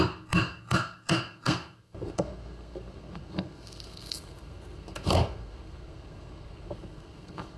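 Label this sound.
metal tapping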